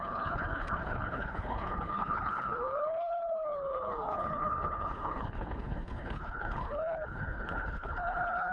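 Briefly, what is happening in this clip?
Ride on the Hair Raiser floorless roller coaster heard from a seat in the train.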